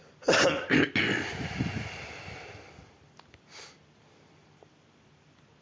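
A man clears his throat with two sharp coughs about half a second apart, then a breathy tail that fades over a couple of seconds.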